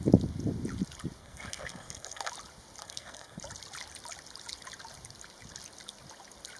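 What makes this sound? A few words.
wind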